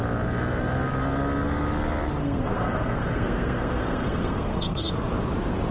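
Yamaha R15 V3's single-cylinder engine running under way, heard from the rider's seat under a rush of wind, its pitch rising as the bike accelerates between about a half and two seconds in. Two brief high peeps come about four and a half seconds in.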